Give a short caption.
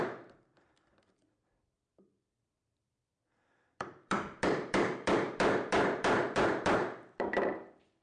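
Bevel-edge chisel struck with a mallet, chopping a mortise into laminated 2x4 softwood.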